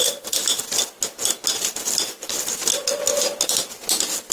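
Hands pressing and shaping sticky mashed boiled potato around a halved boiled egg: a quick, irregular run of soft wet clicks.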